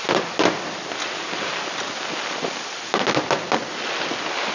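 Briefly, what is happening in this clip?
Aerial firework shells bursting.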